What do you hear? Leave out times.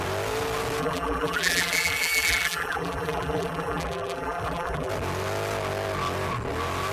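Drift car engine revving up and down through a drift.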